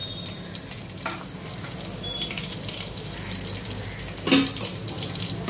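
Oil sizzling in a clay pot as garlic cloves and a green chilli fry, stirred with a steel spoon. There is one sharp knock about four and a half seconds in.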